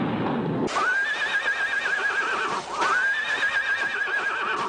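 A horse whinnies twice in a row. Each neigh is about two seconds long, sweeping up in pitch and then quavering. In the first second a low rumbling crash is dying away.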